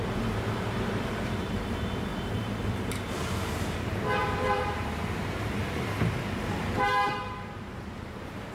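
Two short vehicle horn toots, about two and a half seconds apart, over a steady low background rumble.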